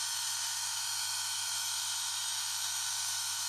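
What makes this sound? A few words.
friction tester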